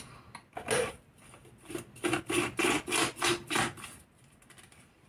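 A black plastic cap being twisted onto a tall plastic blender bottle: two single clicks, then a quick run of about eight clicks from the threads over a couple of seconds.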